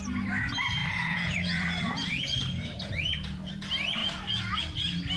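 A chorus of birds calling, with many short rising chirps several times a second and some clucking, over a low steady hum.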